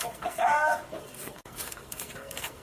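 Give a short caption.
A cleaver blade scraping the charred, singed skin of a pork leg in a basin of water, in quick rasping strokes that come in bursts, with some splashing.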